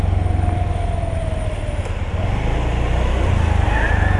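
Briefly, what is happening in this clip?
Honda Activa 125 scooter's single-cylinder engine running under way, mixed with a low wind rumble. A call to prayer sounds faintly in the distance.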